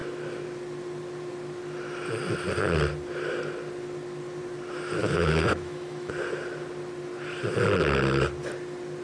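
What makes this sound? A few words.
pet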